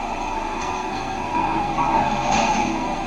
Maribor, Slovenia - one square meter: parking lot guardrail
a more recently built guardrail, separating the actively used parking lot from the abandoned riverside space and stairs. recorded with contact microphones. all recordings on this spot were made within a few square meters' radius.